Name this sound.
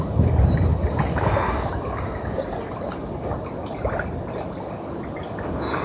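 swimming splashes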